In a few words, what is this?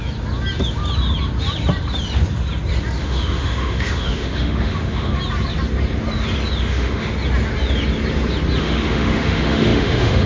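birds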